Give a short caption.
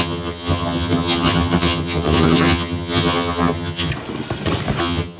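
Packaging being crumpled and torn as hands dig into a cardboard shipping box: irregular crinkling and crackling.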